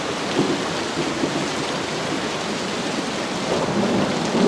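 Steady rain falling, an even hiss, with a low rolling rumble that swells about four seconds in.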